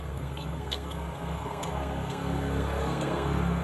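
Steady low hum of an engine running in the background, with a few faint clicks and taps.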